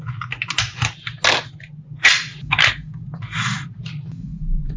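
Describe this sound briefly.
Small neodymium magnetic balls clicking and snapping together at irregular intervals, some in quick rattling clusters, as they are handled and stacked. A steady low hum runs underneath.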